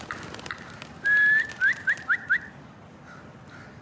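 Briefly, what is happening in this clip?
A pigeon keeper whistling to his flying pigeons, after a run of sharp clicks. First one held whistle.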